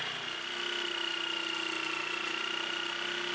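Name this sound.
jigsaw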